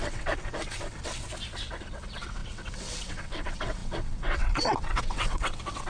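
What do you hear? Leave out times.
A dog panting in quick, uneven breaths.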